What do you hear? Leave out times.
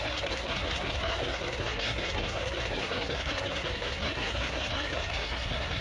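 Several antique farm tractor engines idling together, a steady engine rumble with no rise or fall in speed.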